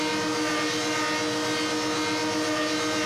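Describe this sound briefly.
Bacci multi-spindle copy lathe running, turning and sanding hickory wheel spokes: a loud, steady machine whine over the hiss of wood being cut and sanded.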